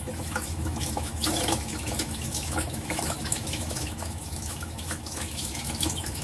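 Kitchen tap running steadily into a sink, the stream splashing over hands and mussels as they are rubbed clean under it.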